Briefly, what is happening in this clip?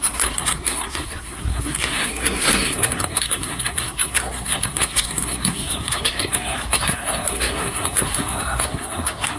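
A guinea pig chewing fresh leafy greens: a faint, irregular run of small crisp clicks and crunches.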